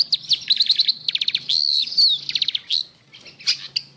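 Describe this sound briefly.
Long-tailed shrike (cendet) singing: a fast, scratchy chatter of sharp high notes.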